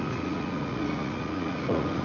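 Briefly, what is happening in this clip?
Vacuum-roller body-contouring machine running: a steady mechanical hum with a fast, regular pulse.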